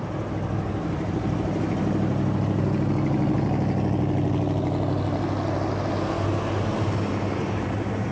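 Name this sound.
car engine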